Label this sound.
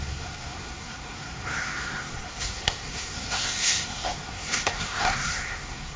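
crow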